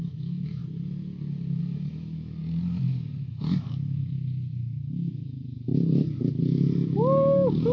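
Quad bike (ATV) engine running steadily, louder from about five and a half seconds in, with a pitched whine near the end that holds briefly and then falls in pitch.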